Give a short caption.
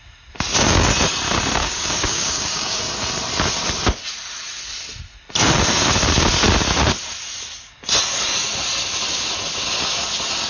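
Plasma cutter cutting through steel plate.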